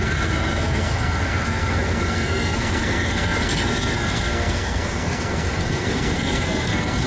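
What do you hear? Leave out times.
A VIA Rail GE P42DC diesel locomotive goes past as it pulls out of the station.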